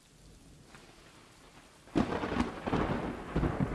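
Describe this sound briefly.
Thunderstorm: steady rain with rolling thunder.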